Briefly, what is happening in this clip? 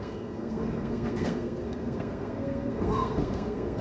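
Kumamoto Electric Railway 5000-series 'Aogaeru' electric railcar running along the line, heard from inside the driver's cab: a steady rumble with a few clicks of the wheels passing over rail joints.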